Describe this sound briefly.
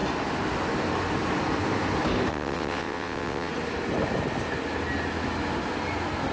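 Earthmoving machinery at work.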